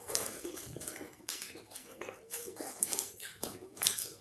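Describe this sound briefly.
A person chewing a mouthful of shawarma wrap, with irregular wet smacks and clicks from the mouth.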